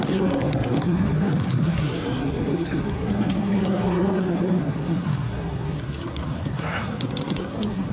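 Waterfowl calling, with a brief falling call near the end.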